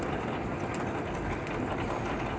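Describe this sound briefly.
Bouillon-cube paper-wrapping machine running: a steady, rapid mechanical clatter made of many fine clicks.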